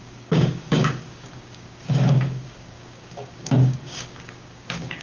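Homemade slime being slapped, pressed and squished against a tabletop by hand: two sharp slaps about half a second apart, a longer wet squelch, another sharp slap a little before three and a half seconds in, then softer squishing.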